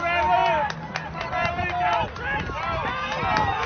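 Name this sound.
crowd cheering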